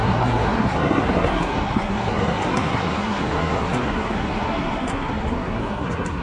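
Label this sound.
road traffic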